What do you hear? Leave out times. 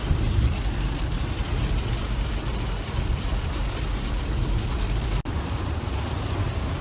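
Heavy rain falling on a moving car, heard from inside the cabin, over a steady low rumble of road and engine noise.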